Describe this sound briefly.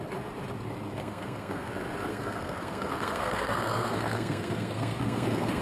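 Hornby model train running around the layout.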